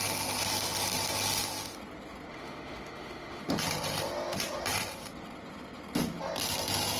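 Electric arc welder tack-welding small square steel tube spacers: the arc crackles in three short runs, the first about two and a half seconds long, then two shorter ones after a pause, the later two each struck with a sharp crack.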